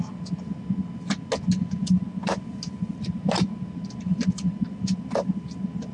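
A stack of Panini Prizm trading cards being flipped through by hand, the cards sliding and clicking against each other in faint, irregular clicks.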